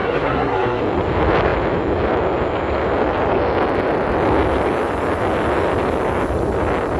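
Wind rushing over the camera microphone while riding a bicycle: a loud, steady rumbling noise.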